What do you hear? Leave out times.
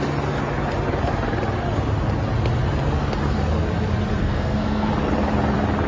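Race team support cars driving past one after another at low speed, over a continuous low engine drone.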